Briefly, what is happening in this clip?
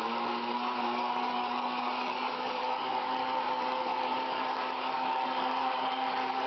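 Countertop blender motor running, blending frozen strawberries, crushed ice, milk and yogurt into a smoothie.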